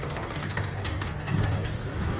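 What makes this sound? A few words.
elevator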